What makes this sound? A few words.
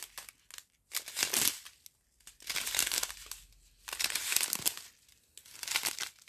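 plastic packaging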